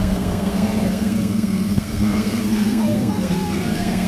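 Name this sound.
quadcopter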